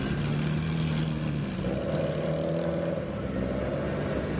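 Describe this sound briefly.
Ferrari 458 Italia's V8 running at low revs as the car rolls away slowly, with a couple of brief, gentle rises in engine pitch under light throttle.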